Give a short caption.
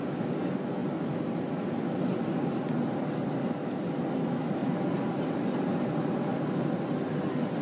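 Steady cabin noise inside a Boeing 737: an even, low-pitched drone of engines and rushing air, with a few faint steady hums above it.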